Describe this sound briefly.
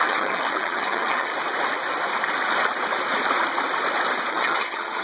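Shallow rocky stream running over stones: a steady rush of flowing water.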